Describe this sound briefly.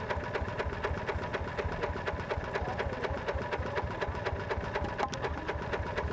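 Single-cylinder diesel engine of a two-wheel hand tractor running with a rapid, even knocking beat.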